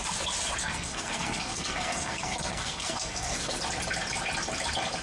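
Steady running, trickling water with small drips and splashes.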